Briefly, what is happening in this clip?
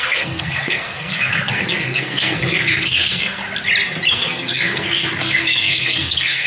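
A group of budgerigars chattering, with a dense run of quick chirps, warbles and squawks throughout.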